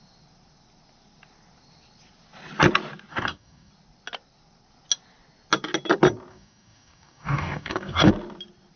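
Metal hand tools and fittings clinking and rattling in several short bursts, starting about two seconds in, as a propane regulator and its changeover valve are handled and fitted back onto their mounting bracket.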